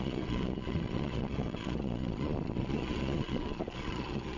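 Motorcycle engine running steadily while riding along a rough, stony dirt track.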